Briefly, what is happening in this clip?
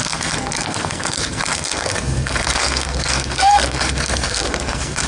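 Close, continuous crackling and rustling.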